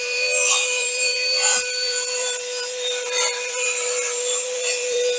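XREXS cordless handheld vacuum cleaner running with a steady whine, its nozzle rubbing and scraping over car carpet as it sucks up sand.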